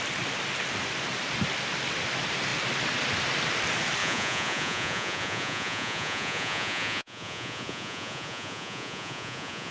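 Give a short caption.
Steady rush of a shallow forest stream running over rocks and small cascades.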